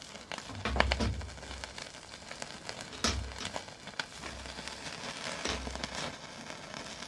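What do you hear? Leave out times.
Kitchen knife trimming the yellow fat and skin from a raw duck on a cutting board, with several soft knocks of the blade and meat on the board and sharp clicks, over a steady crackle.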